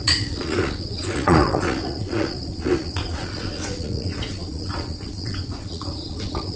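Metal forks clinking and scraping on plates while noodles are eaten, with one sharp clink a little under one and a half seconds in. A steady high-pitched trill runs underneath.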